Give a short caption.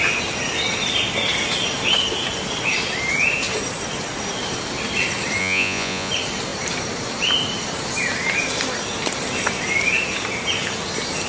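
Tropical rainforest ambience: birds call over and over in short, falling chirps, over a steady, high drone of insects.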